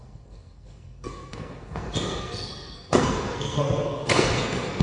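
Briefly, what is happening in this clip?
Badminton rally in a large hall.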